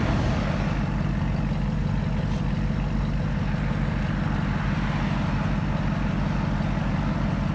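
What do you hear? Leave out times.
Ram 1500's 5.7-litre HEMI V8 idling steadily through a straight-piped true dual exhaust with an X-pipe and no mufflers, giving a deep, loud exhaust note.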